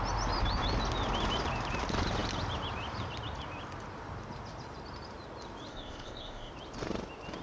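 Small garden songbirds chirping in quick runs of high notes, in the first few seconds and again near the end, with a few brief soft knocks, the loudest about two seconds in.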